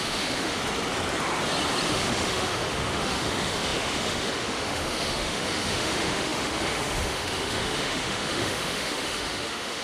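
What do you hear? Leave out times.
Surf surging and washing over coastal rocks in a narrow inlet.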